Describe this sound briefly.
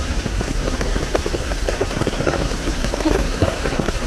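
Steady rain falling, with many separate drops ticking close by.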